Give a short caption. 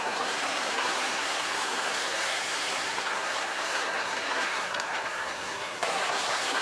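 Komatsu hydraulic excavator running while it tears apart a wood-frame house, with timber cracking and debris crashing down.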